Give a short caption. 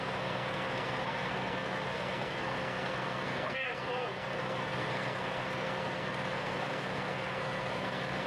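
Steady hum of an idling engine.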